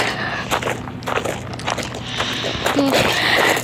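Footsteps crunching on a gravel trail, irregular steps of someone walking, with a short voice sound about three seconds in.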